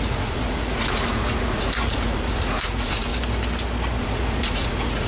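Light clicks and ticks of small metal fishing-reel parts being handled as the side plate, bridge plate and anti-reverse dog are fitted back together, two sharper clicks standing out about two seconds and three seconds in. A steady low hum runs underneath.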